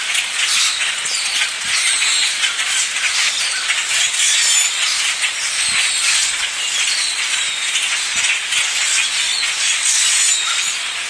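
A large flock of birds calling all at once: a dense, unbroken chatter of many high chirps and squeaks.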